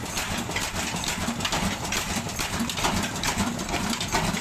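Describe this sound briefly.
Old Ruston Hornsby single-cylinder horizontal diesel engine being hand-cranked into life.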